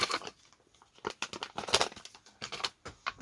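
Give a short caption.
Small oil bottles and paper being handled on a tabletop.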